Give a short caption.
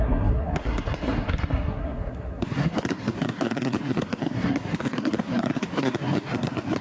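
Daytime aerial fireworks.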